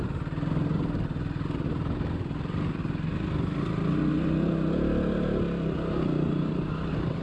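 Motorcycle engine running steadily, its revs rising from about three and a half seconds in and easing back down near the end.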